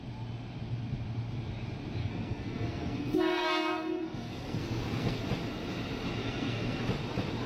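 Ex-Tokyo Metro 6000 series electric commuter train pulling into the platform, its running noise growing louder as the cars roll past. About three and a half seconds in, one horn blast lasting about a second.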